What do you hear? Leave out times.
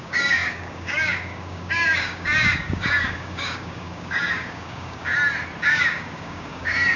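Young crow begging to be fed.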